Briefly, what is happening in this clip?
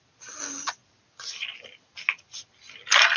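Person drinking from a water bottle.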